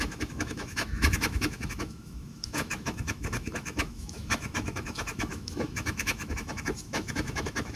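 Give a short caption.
A coin scraping the coating off a paper scratch-off lottery ticket in quick, rapid strokes, with a few short pauses.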